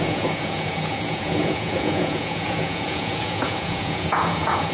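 Raw beef mince sizzling in hot oil in a nonstick frying pan as a silicone spatula stirs it, with a few short knocks of the spatula against the pan near the end.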